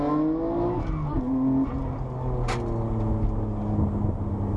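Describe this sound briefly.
Nissan Skyline R34 GT-R's twin-turbo RB26 straight-six heard from inside the cabin, first running steadily at low revs.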